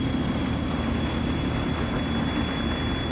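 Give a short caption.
High-speed catamaran ferry under way: a steady drone of its engines mixed with the rush of churning wake water, and a thin high whine over it.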